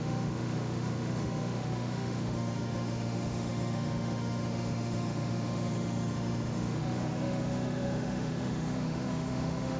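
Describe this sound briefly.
MasterCraft X2 ski boat's inboard engine running steadily under load while towing a slalom skier.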